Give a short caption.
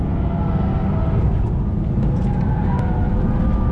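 Car engine heard from inside the cabin while being driven hard on a race circuit, its pitch repeatedly rising as it accelerates and dropping off for braking and gear changes, over a steady rumble of road noise.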